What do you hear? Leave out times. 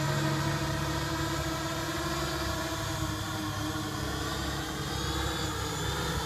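3DR X8 octocopter's motors and propellers running as it comes down to land: a steady hum made of several tones that drift slightly in pitch.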